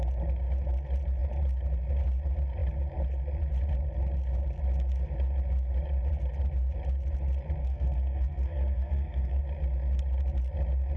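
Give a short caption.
Steady low rumble of a fat bike rolling over snow on a frozen lake, with wind noise buffeting the camera's microphone and scattered faint ticks.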